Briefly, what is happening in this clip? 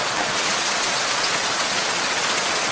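Heavy rain falling steadily on the leaves of forest trees: a dense, even hiss that holds at one level throughout.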